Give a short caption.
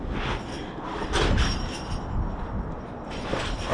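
Wind buffeting the microphone, with a few bursts of rustling and scraping from a climber moving on rock, and faint high clinks of metal climbing gear.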